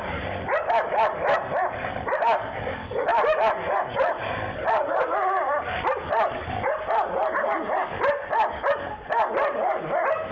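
A Šarplaninec and another dog barking at each other, with many quick barks in a row.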